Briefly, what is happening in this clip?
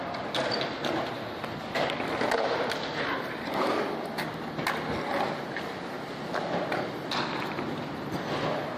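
Skateboard wheels rolling over concrete ramps and bowls, with repeated clacks and thuds of boards hitting the concrete.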